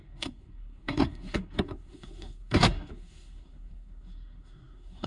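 Sharp plastic clicks and knocks as the water jug is pushed back into a side-by-side refrigerator's Beverage Center compartment and its door is handled; the loudest knock comes about two and a half seconds in, with a quick pair near the end.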